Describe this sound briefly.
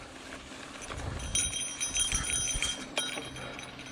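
Mountain bike riding downhill on a rocky dirt trail: tyres crunching over dirt and rock, with the bike rattling.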